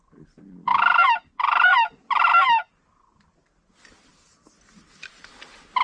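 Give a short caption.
Sandhill crane calls.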